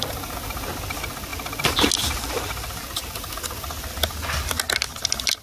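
Close handling noise: a low rumble with scattered clicks and rustles. Near the end comes a quick run of louder rustles and knocks as a toy poodle puppy's fur and face press against the microphone, then it cuts off suddenly.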